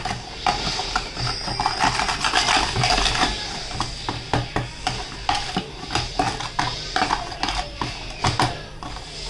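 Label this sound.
whisk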